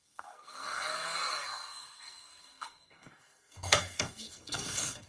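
Small handheld electric blower running for about two and a half seconds, its whine rising and then falling in pitch as it blows wet acrylic paint outward into bloom petals. Then a run of short knocks and clatter of handling near the end.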